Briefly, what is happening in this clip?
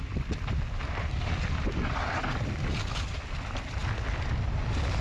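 Wind rushing over the microphone of a camera on a mountain bike riding dirt singletrack, a steady loud rumble with many small knocks and rattles from the rough trail.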